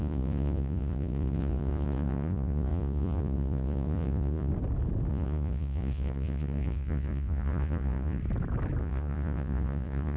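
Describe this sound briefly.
Heavy wind noise buffeting the microphone on a moving motorcycle, over the steady running of a BMW R 1200 GS's boxer-twin engine at road speed.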